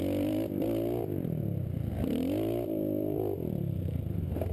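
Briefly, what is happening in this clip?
Pit bike engine being ridden hard, revving up and dropping off again and again as the throttle is worked through corners and over jumps.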